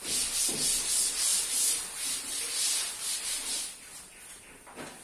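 A cloth wiping chalk off a chalkboard: quick repeated back-and-forth rubbing strokes that stop about four seconds in.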